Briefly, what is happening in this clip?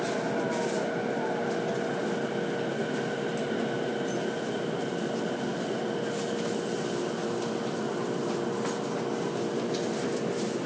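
Chuo Line rapid electric commuter train heard from inside the car: steady running noise with a held motor hum.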